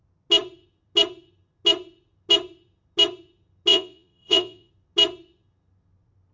Soundscapes > Other
This is a stereo recording of the engine of a 2013 Subaru 2.5L outback during a drive. MixPre 3ll and two Audio Technica ES943/C microphones were used to record the audio.